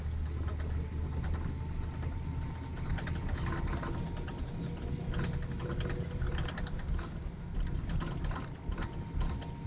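City bus engine running with a steady low drone heard from inside the passenger cabin, with constant clattering and rattling of the bus body and fittings on top.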